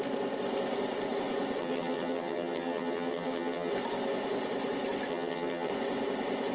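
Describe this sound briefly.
Potter's wheel turning while a loop trimming tool shaves clay off a spinning pot.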